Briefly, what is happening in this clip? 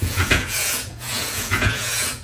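Hard, rapid breathing and forced exhalations from a man straining through pull-up reps, with a few dull thumps.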